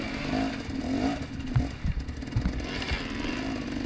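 2014 KTM 250 XC-W single-cylinder two-stroke dirt bike engine running at low revs while the bike rolls slowly, the pitch rising a little with light throttle, with a couple of short knocks near the middle.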